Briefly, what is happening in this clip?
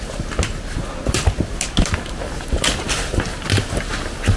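Footsteps and trekking-pole tips on a rocky trail.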